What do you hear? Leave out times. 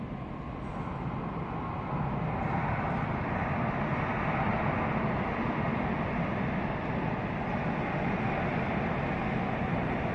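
Madrid Metro train approaching out of the tunnel and running into the station.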